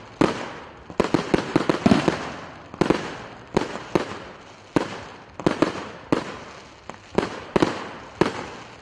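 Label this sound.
fireworks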